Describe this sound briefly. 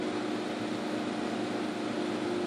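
Laser cutter running as it cuts 1/2" birch: a steady machine whir with a constant low hum.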